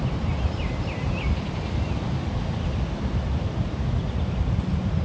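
Outdoor park ambience: a steady low rumble, with a short run of faint bird chirps about a second in and another faint chirp near the end.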